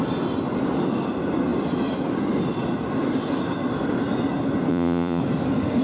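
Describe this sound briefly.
Florida East Coast intermodal freight train cars rolling past a grade crossing: a steady, loud rumble and clatter of steel wheels on the rails.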